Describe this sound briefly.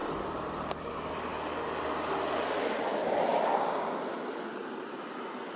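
Road traffic passing by.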